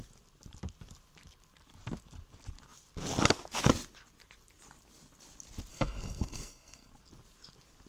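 Kitten licking and eating food close to the microphone: small wet clicks and lapping, with two louder noisy bursts, one about three seconds in and one around six seconds.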